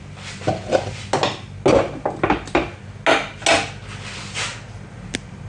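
A metal spoon and a pot lid clattering as the lid is set on a coated cooking pot and the spoon laid on it: a run of short knocks and scrapes, loudest about two and three and a half seconds in, then a single sharp tick near the end.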